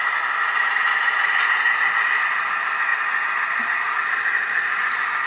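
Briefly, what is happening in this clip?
Sound-equipped HO scale diesel locomotive (Atlas C424 with a Soundtraxx Tsunami decoder) running, its engine sound playing steadily through its small onboard speaker with a hiss.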